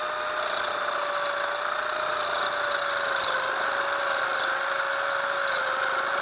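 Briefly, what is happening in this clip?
Handheld corded electric drill boring out a stripped bar-stud hole in a chainsaw's aluminium crankcase.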